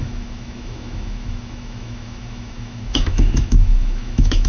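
Computer keyboard and mouse clicks: a quick run of irregular taps starting about three seconds in, over a faint steady low hum.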